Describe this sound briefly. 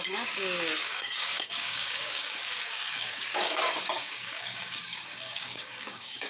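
Onions and tomatoes sizzling in hot pork fat in a stainless steel wok, with a metal spatula stirring and clicking against the pan.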